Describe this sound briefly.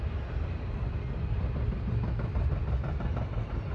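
Double-stack intermodal freight train's container well cars rolling past, a steady low rumble of steel wheels on rail.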